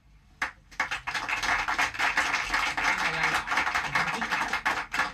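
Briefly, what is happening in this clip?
A reel-to-reel tape deck's playback, with both reels still turning, gives a loud, dense crackling and scratching full of small clicks.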